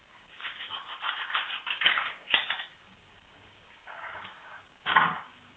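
Kitchen knife cutting through the neck of a whole tuna to take its head off: faint crackling clicks and rasps in short runs, with one sharper, louder knock about four and a half seconds in.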